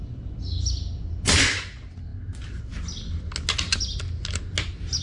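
A single shot from a Kral Puncher PCP air rifle at full power: one sharp crack about a second in. About a second later comes a quick run of clicks. Birds chirp throughout.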